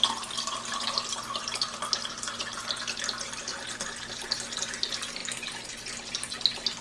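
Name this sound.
liquid pouring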